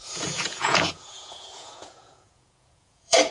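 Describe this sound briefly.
Hands and tools working in a car's engine bay while a part is tightened.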